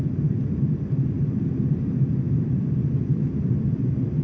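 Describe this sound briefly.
Steady low rumble of a jet airliner in cruise, heard inside the cabin: engine and airflow noise.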